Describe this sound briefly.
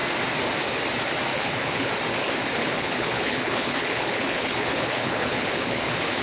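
Steady rush of water pouring from a stone-wall spillway into a swimming pool.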